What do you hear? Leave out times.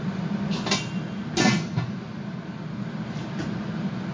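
Kitchen drawers being shut and rummaged through.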